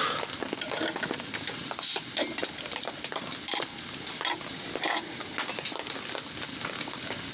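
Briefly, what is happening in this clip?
Food sizzling over a campfire, with scattered sharp clicks and brief clinks of metal cookware and utensils.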